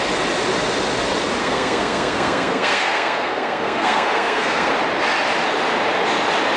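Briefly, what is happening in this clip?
New York City subway train running through the station at speed: a loud, steady rumble of steel wheels on rails.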